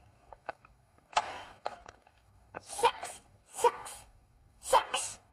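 A child making four short, breathy fighting noises about a second apart, with sharp knocks as stuffed toys are bashed about.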